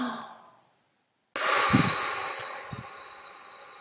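A person draws a short breath, then blows out hard into the microphone: a long, breathy whoosh that starts suddenly about one and a half seconds in and slowly fades away.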